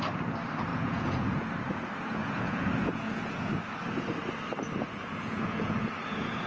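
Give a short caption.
Hitachi Zaxis 350 excavator's diesel engine running with a steady whine while it dumps soil into a dump truck and digs, with scattered clunks.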